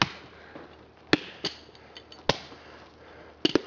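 A long stick or club brought down in repeated hard blows, six or seven sharp whacks at uneven spacing of roughly a second, the loudest about a third of the way in and past the middle.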